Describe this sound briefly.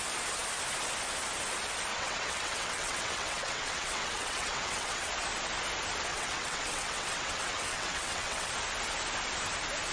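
Steady, even rushing noise with no pitch or rhythm, a continuous soothing-noise track of the kind played to calm a colicky baby.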